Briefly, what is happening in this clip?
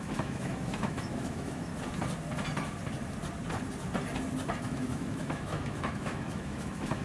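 Model railway train running past, with a continuous rolling hum and steady clicking of its wheels over the rail joints.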